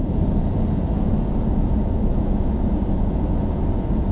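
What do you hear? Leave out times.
Car driving slowly on a residential road: steady low engine and tyre noise.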